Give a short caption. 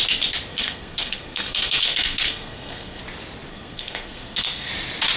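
Computer keyboard typing.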